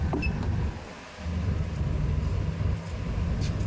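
Car engine idling, heard from inside the cabin, with a couple of clicks from the automatic gear selector being moved out of Park into Reverse.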